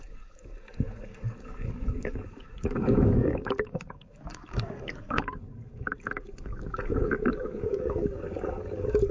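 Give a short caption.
Muffled underwater sound of a diver moving through the water: low rumbling water movement and bubbling.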